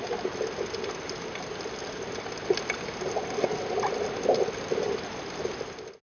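Watery bubbling with scattered clicks and brief chirps, cutting off suddenly near the end.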